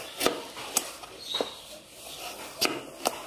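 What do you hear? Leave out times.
A kitchen knife slicing a peeled raw potato into rounds, the blade knocking onto a plastic cutting board with each cut. About seven sharp knocks come at uneven intervals.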